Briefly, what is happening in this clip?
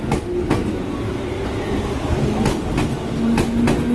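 JR East 205 series electric train pulling out along the platform: the wheels clack over the rail joints in paired beats as each bogie crosses, over a steady running rumble.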